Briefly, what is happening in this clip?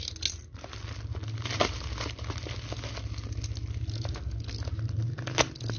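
Plastic parcel packaging torn open by hand: a taped black plastic mailer crinkling and ripping in sharp crackles.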